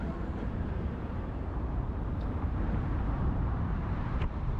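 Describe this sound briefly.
Street traffic heard while cycling through city streets: cars going by over a steady low rumble of wind on the microphone.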